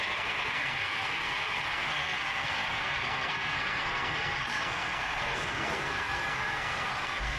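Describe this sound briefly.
HO scale model freight train running along the layout track, a steady rolling noise that slowly fades, with a few light clicks.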